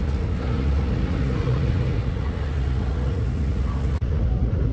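Goods truck's diesel engine and road rumble heard from inside the cab while driving, a steady low drone.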